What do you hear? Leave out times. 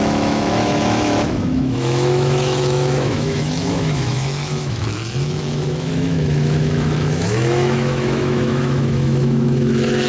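Lifted mud-bogging trucks' engines revving hard as the trucks run through deep mud, the pitch rising and falling again and again. Several trucks follow one another, with the engine note changing at each new pass.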